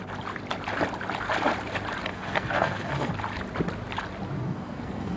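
Water splashing as a small child held at the surface of a pool kicks and paddles; quick, irregular splashes, busiest in the first four seconds and easing off after.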